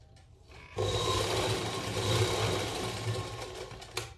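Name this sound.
sewing machine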